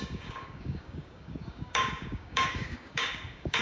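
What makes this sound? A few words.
metal can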